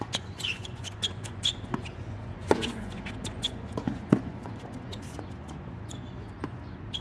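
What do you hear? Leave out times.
Tennis rally on a hard court: sharp pops of rackets striking the ball and the ball bouncing, at an irregular pace.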